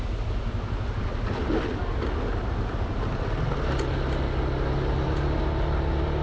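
Honda Vario 160 scooter's single-cylinder engine running under way, with low wind and road rumble. From a little past halfway its note settles into a steady, even hum.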